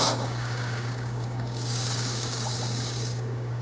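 Granular activated carbon scooped with a cup and poured into a reactor canister: two brief gritty rustles, one just after the start and one near the end, over a steady low hum.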